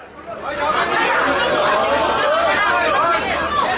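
Many voices talking over one another in a crowd, no single speaker clear, fading in during the first second.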